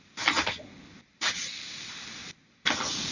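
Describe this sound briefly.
Sheet of paper rustling and scraping as a dull sword blade is rubbed and sawed against it without cutting.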